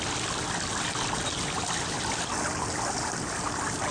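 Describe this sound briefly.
Water fountain splashing: water falls from the column and spills over the rim of a stone bowl into the pool below, a steady, unbroken splashing with many small drops hitting the water.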